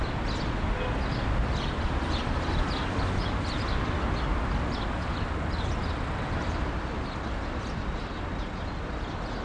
Bulevardul Corneliul Coposu, street